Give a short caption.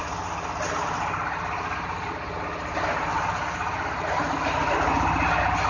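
Coconut husk decorticator running, driven by a small engine, its rotor shredding coconut husks into fibre: a steady engine hum under a continuous rushing, grinding noise.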